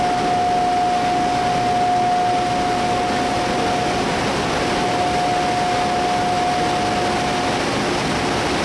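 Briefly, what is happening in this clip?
Tour bus running, heard from inside the cabin: a steady rushing noise with a constant high-pitched whine that drops out briefly a few times.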